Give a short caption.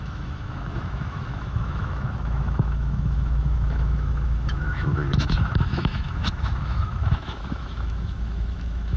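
Steady low hum of a car running at slow speed, heard from inside the cabin.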